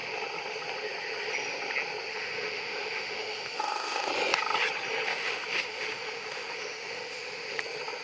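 Steady outdoor ambience with a constant drone, broken about three and a half seconds in by a short animal call of under a second, with a few light clicks.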